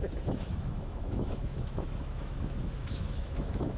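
Wind buffeting the microphone over a steady low rumble aboard a fishing boat in rough open sea, with waves washing against the hull.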